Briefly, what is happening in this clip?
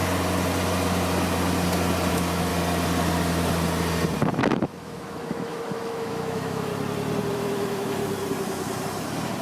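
Polaris Slingshot's four-cylinder engine running at road speed.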